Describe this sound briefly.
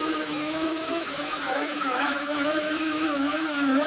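Angle grinder fitted with a sanding disc, running steadily as it sands a pine board surface. Its motor whine wavers and dips in pitch as the pad is pressed onto the wood.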